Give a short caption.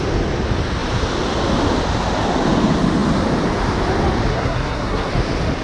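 Fast mountain river, the Parvati, rushing over boulders below: a steady, loud wash of white water, with wind buffeting the microphone.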